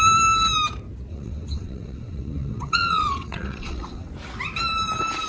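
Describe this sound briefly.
Black kitten meowing insistently to be fed: four meows. The first is long with a rising start.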